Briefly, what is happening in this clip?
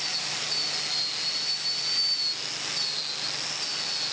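Angle grinder running with a polishing disc worked over a steel spanner: a steady high-pitched, slightly wavering whine over a hiss.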